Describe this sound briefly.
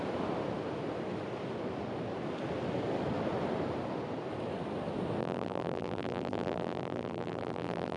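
Ocean surf.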